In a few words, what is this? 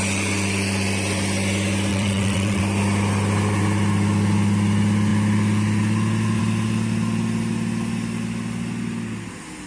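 truck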